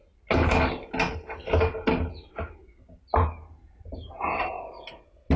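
Ratchet wrench clicking and knocking as it tightens a chainsaw clutch, in a run of irregular metal clicks, then a louder clunk near the end as the wrench is set down.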